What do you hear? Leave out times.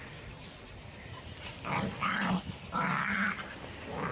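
Two small dogs play-fighting, making repeated short growls throughout.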